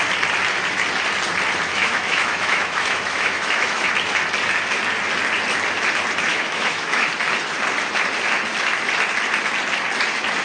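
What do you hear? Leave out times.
Sustained applause from a concert audience, many hands clapping at once. It starts abruptly and holds steady.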